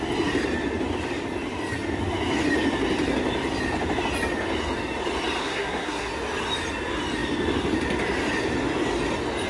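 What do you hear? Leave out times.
BNSF intermodal Z train's double-stack container well cars and trailer flatcars passing at speed.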